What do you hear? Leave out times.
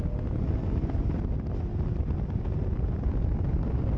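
Gentry Cobra racing car's engine under hard load, heard from the open cockpit, with wind buffeting the microphone.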